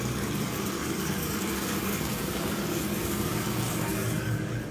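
Hydraulic elevator power unit and its new OMAR valve block working on a test run of the car: a steady mechanical hum with a hiss of oil flow, dying away near the end as the run stops.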